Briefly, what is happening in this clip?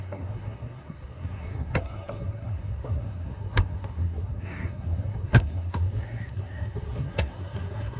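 Small fibreglass boat moving across a lake: a steady low rumble of water and wind.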